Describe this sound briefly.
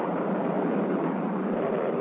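Atlas rocket engines of the Mercury-Atlas 6 launch vehicle running at lift-off, a steady dense rumble. It comes through an old broadcast recording, thin, with no deep bass.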